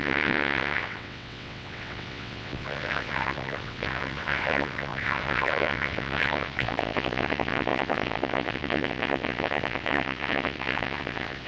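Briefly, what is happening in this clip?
Horses galloping: a rapid, irregular clatter of hoofbeats over a steady low hum.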